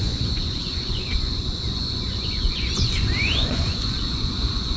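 Steady high-pitched insect drone over a low background rumble, with a bird giving a couple of quick sweeping chirps about three seconds in.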